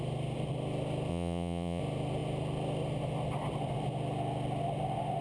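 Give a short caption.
International Harvester Scout II engine pulling hard at track speed, heard from low at the front air dam over road and wind noise.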